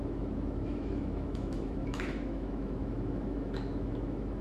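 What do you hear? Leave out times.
A black Bombay cat eating from a plastic food bowl, giving a few scattered soft clicks and clinks, over a steady mechanical hum.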